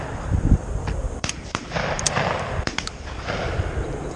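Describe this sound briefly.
Shotguns firing on a driven pheasant and partridge shoot: about ten sharp shots scattered irregularly, some louder and some fainter.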